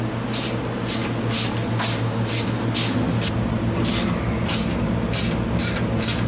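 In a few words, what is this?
ratchet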